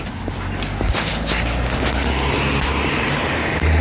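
Footsteps on a concrete sidewalk at a walking pace, over a steady low rumble; one sharper step stands out a little before three seconds in.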